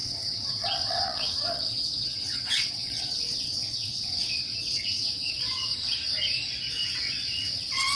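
Insects trilling in a steady, high drone, with faint scattered bird chirps over it and a brief sharp chirp near the end.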